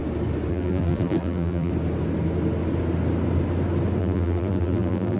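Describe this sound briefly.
Scania K380 bus's six-cylinder in-line 380 hp diesel engine running as the bus drives.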